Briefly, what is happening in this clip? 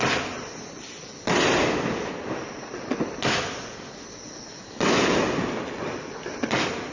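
Flaming Dragon 500 g fireworks cake firing shot after shot.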